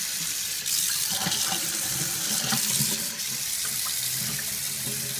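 Water running steadily from a Delta Victorian-style kitchen faucet into the sink while the spout is swung at its swivel, a leak test of the freshly replaced O-rings, which hold with no leak.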